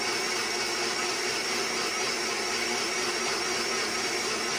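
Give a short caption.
Electric blender running steadily, grinding roasted chiles de árbol, garlic and onion in a little water into salsa.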